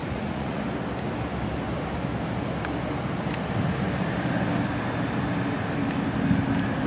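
Road traffic passing: a steady hum of car and truck engines and tyres, with one low engine drone growing louder over the last few seconds.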